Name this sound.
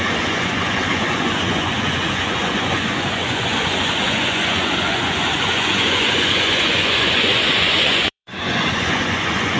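rushing noise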